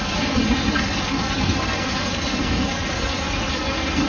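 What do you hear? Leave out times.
Steady rain falling, with a few sharper raindrop ticks.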